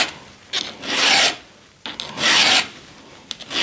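Hand file rasping across the cutters of a STIHL MS 462 chainsaw chain clamped in a vise, sharpening the chain. The file goes in slow, even strokes, a little more than a second apart.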